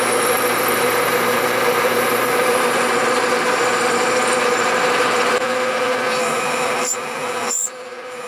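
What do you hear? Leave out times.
Bridgeport milling machine running a 3/8-inch end mill that cuts a slot into 1-inch welded steel tubing: a steady machine hum with a strong steady tone and the noise of the cut.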